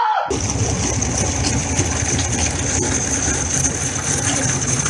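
Narrowboat's engine running in a steady low rumble as the boat pushes through thin canal ice, with a light crackle of ice over it.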